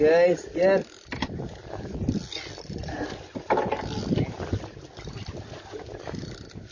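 Daiwa 3000 spinning reel being cranked on a bent rod while reeling in a hooked fish, a rapid run of mechanical clicking and scraping mixed with clothing rubbing on the microphone. Two short squeals that rise and fall in pitch come about half a second and half a second in.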